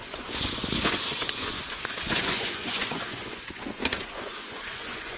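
Husqvarna enduro dirt bike descending a steep rocky trail at low revs, with uneven crunching, knocking and rattling as the tyres and chassis go over loose rocks and dry branches.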